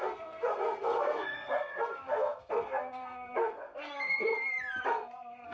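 Several household dogs barking and yipping in excited alarm at a man grabbing family members, with a long high-pitched falling cry about four and a half seconds in.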